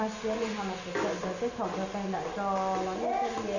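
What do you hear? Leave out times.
Ladle stirring liquid in a large aluminium cooking pot, with a few sharp clicks of the ladle against the pot's side, over a steady hiss. A voice carries on underneath.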